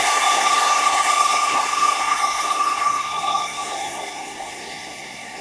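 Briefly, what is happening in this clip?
Hand-held hair dryer blowing hot air onto a painted fishing lure to heat-set the paint: a steady motor whine over a rush of air.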